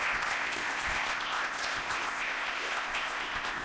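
Audience applauding steadily: many hands clapping at once, a dense continuous patter.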